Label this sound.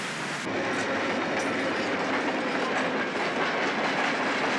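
train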